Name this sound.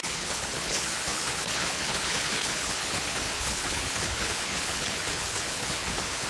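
noise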